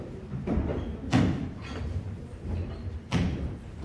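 Percussion on large trash cans: two loud slams about two seconds apart, each with a softer hit shortly before it, over a low rumble.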